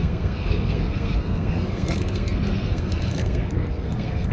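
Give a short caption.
Steady low outdoor rumble of wind and water at a rocky shoreline.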